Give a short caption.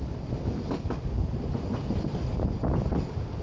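A narrow-gauge train running along its track, heard from an open carriage: a steady rumble from the running gear and wheels clicking irregularly over the rail joints.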